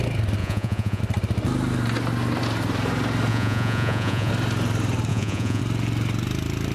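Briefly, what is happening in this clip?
Honda FourTrax ATV engine running, steady at idle and rising and falling a little in pitch as the four-wheeler is driven with a snow plow blade mounted.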